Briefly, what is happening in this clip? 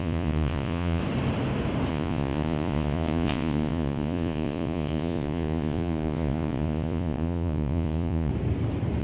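1955 Chevrolet Nomad's engine idling steadily, with wind on the microphone.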